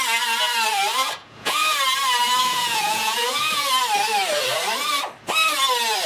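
Pneumatic cut-off wheel cutting rusted car-body sheet steel, its whine sagging and rising as the disc bites into the metal and frees up. It stops briefly twice, about a second in and again about five seconds in.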